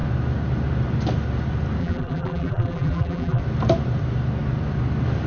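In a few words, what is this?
firewood logs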